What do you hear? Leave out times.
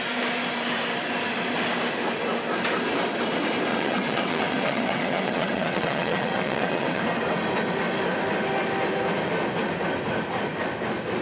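Freight train passing on jointed rail, with the steady rumble and clack of covered hopper cars.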